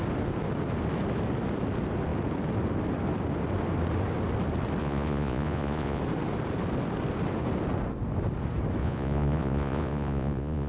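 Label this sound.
wind noise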